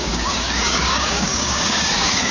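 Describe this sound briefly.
Brushless electric RC cars driving hard over forest ground: motor and drivetrain whine rising and falling with repeated bursts of throttle, over a rough, steady rush of tyres on dirt and debris.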